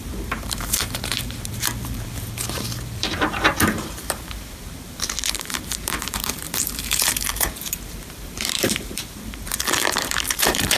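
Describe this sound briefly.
Thin plastic piping bag crinkling and tearing as it is squeezed and peeled off yellow foam slime, with the slime crackling and squishing in the hands.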